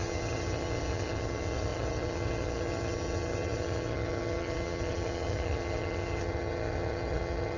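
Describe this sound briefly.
Harbor Freight McGraw 8-gallon 1.5 HP oil-free air compressor running steadily, its motor and pump refilling the tank.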